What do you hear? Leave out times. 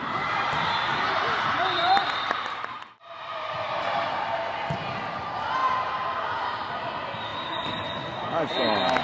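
Indoor volleyball rallies in an echoing gym: the ball being struck, sneakers squeaking on the court, and spectators and players talking and calling out throughout. A few short high whistle blasts come from the referee between points.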